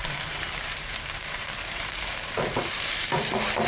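Shrimp sizzling in hot oil in a frying pan. About two and a half seconds in, a wooden spatula starts tossing and stirring them, with several scraping knocks against the pan, and the sizzle grows louder.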